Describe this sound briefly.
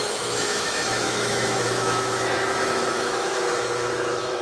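Plunge track saw cutting through a plywood panel along its guide rail.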